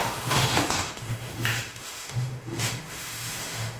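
Plumbing fitting being handled and worked by hand: a sharp click at the start, then faint intermittent scrapes and a few soft knocks.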